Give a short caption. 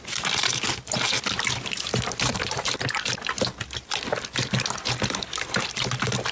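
Slime being pressed and poked by hand in a tub: dense crackling and squishing.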